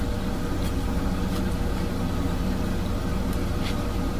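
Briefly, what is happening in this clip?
Steady low background hum with a faint steady tone, over which come a few faint, soft ticks and rustles as carbon paper is pulled taut and blue painter's tape is pressed down.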